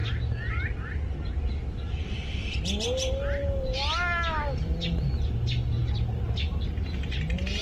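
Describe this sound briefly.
Feral cats squaring off to fight.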